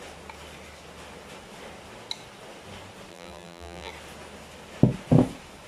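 A metal spoon scoops rice flour from one bowl into a plastic bowl, with a few light clinks. About five seconds in come two dull thumps close together as the white bowl is set down on the wooden table.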